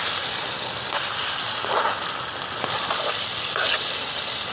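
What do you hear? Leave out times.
Chicken and sour-plum stew sizzling in a metal pan over a wood fire.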